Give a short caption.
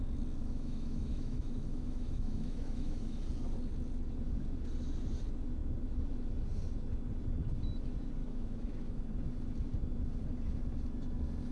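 Fishing boat's motor running steadily, a constant low hum.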